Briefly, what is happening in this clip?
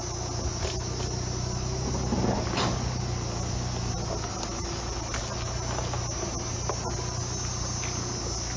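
LDV T60 ute's diesel engine running low and steady at crawling speed, heard from inside the cab.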